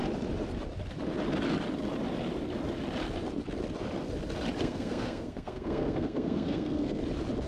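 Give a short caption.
Wind buffeting the microphone of a camera carried down a ski run at speed, with a snowboard scraping and hissing over chopped-up snow.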